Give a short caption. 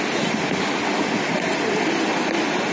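Steady rushing of a swollen river in flood, fast muddy water flowing past a causeway.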